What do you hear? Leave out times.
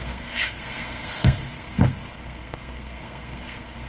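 Bates 88P hand-grip stapler's metal body clacking as it is worked and swung open by hand: several sharp separate clacks.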